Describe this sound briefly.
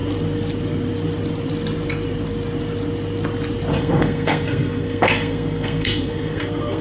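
Close-up eating sounds of chicken on the bone being pulled apart by hand and chewed: scattered small wet clicks and squishes.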